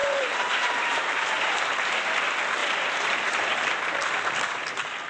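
A crowd applauding, a dense steady clapping that eases down near the end.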